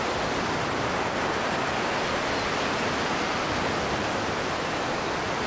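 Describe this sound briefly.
Surf washing onto a beach.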